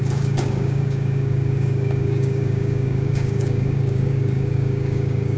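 A steady low hum with a few faint, short clicks over it.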